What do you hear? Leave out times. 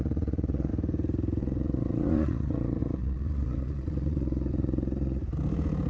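Dirt bike engine ridden on a rough trail, heard close up from a camera on the bike.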